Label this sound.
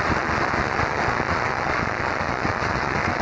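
audience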